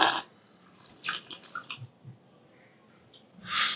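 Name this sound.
slurping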